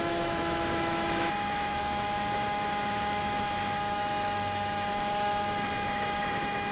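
Electric motor and pusher propeller of a Bixler 3 RC plane in flight, picked up by its onboard camera: a steady motor whine over rushing wind. The pitch steps up about one and a half seconds in as the throttle changes.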